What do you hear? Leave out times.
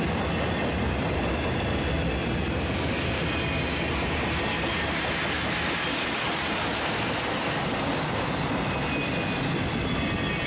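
Double-stack intermodal freight train's cars rolling past close by at speed: a steady, loud noise of steel wheels on the rails.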